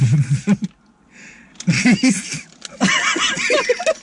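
People laughing in three bouts, the last a run of quick, short giggles.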